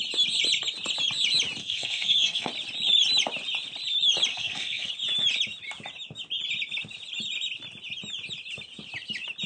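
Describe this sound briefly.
A crowd of baby chicks peeping nonstop, many high chirps overlapping into one continuous din, with small clicks and knocks underneath.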